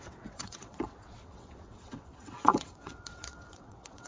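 Light knocks and rustling of cut wooden pieces being handled and fitted together, with one sharper knock a little past halfway.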